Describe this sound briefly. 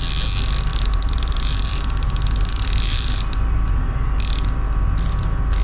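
Shimano Ocea Jigger 1501HG jigging reel's clicker ratcheting in runs of rapid clicks as the reel is worked by hand, fairly loud.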